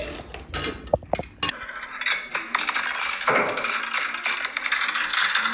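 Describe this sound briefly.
Plastic marble-run track pieces clicking and knocking as they are handled.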